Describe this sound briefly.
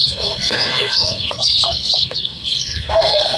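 Many small birds chirping in a dense, continuous chorus of short high notes.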